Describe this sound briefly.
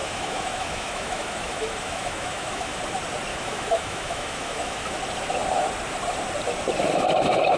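Scuba regulator exhaust bubbles heard underwater.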